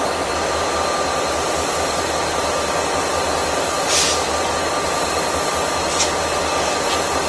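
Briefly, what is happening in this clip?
Diesel-electric locomotives of a standing freight train idling: a steady drone with a constant high whine.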